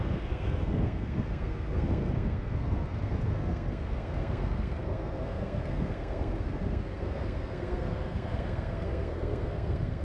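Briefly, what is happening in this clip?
Steady rumble of a moving vehicle, with wind on the microphone.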